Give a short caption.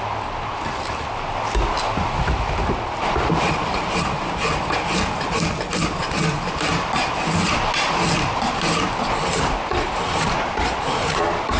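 Drawknife shaving green wood on a shaving horse.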